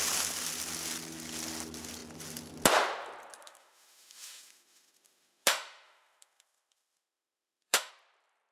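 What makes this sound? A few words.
revolver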